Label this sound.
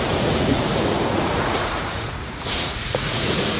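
waves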